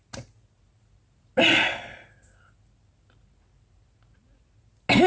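A woman sighs once, a long breathy exhale about one and a half seconds in. Near the end comes a short voiced sound from her with a rise and fall in pitch.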